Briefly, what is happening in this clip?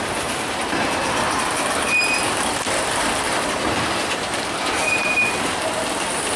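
Freight cars rolling slowly past on steel rails: a steady rumble of wheels on track, with three short high-pitched wheel squeals and a few sharp clanks.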